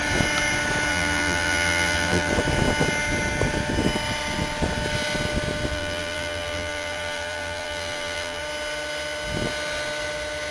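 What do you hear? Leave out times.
T-Rex 600 Nitro Pro RC helicopter in flight: its O.S. 50 Hyper nitro glow engine, fitted with a Hatori performance muffler, runs steadily at flying speed with its rotors, a high whine whose pitch shifts slightly now and then.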